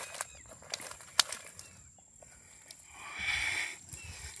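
Rustling and sharp clicks as a mesh net of freshly caught fish is handled on dry grass, with a louder hissing rush about three seconds in.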